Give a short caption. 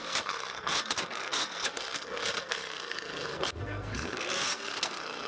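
Ford Mustang with an aftermarket exhaust being revved hard at the tailpipe, with many sharp pops and cracks.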